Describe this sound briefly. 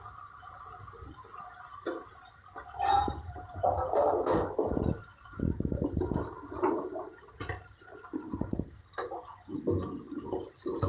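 Clinks and scraping of a metal spatula in a metal kadhai as green peas and ground spices are stirred.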